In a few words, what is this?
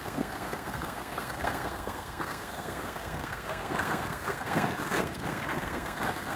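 skis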